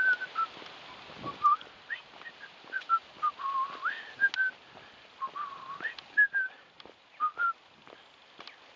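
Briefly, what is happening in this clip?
A person whistling a tune.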